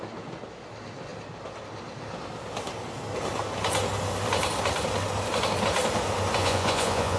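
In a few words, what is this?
train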